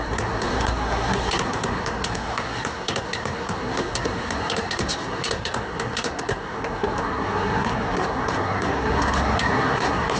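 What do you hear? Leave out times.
A metal utensil clicking rapidly against the inside of a stainless steel pitcher as a mixture is stirred.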